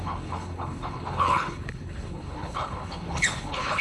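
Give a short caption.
A few short, sharp animal calls.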